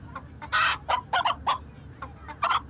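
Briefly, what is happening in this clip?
A chicken clucking in a run of short, separate clucks.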